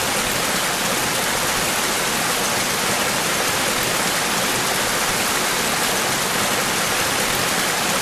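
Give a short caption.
Waterfall spilling as a thin curtain of separate streams and drops, splashing steadily into a shallow pool at close range.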